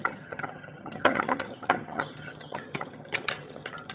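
Irregular sharp metallic clicks and knocks of hand-tool work on a truck's chassis, many separate strikes with no steady rhythm.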